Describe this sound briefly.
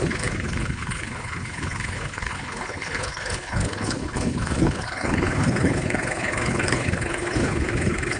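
Mahindra tractor's diesel engine running as the tractor is driven.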